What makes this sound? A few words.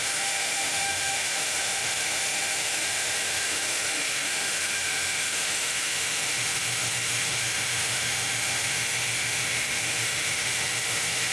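stone polisher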